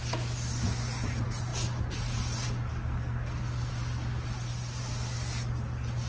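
Paintbrush bristles swishing in repeated strokes as paint is brushed onto the base of a kitchen island cabinet, over a low steady hum.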